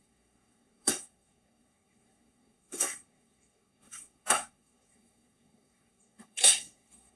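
A metal fork scraping and clinking against a plate of breading: four short strokes spaced a second and a half to two seconds apart, with a few fainter clicks between.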